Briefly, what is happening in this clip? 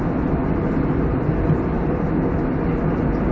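Steady cabin noise of a jet airliner in flight: an even roar of engines and airflow, with faint low hums running through it.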